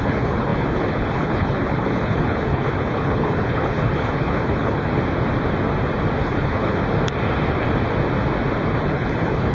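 Steady rushing background noise in a snooker hall, with one faint click of snooker balls being struck about three quarters of the way through as a shot is played.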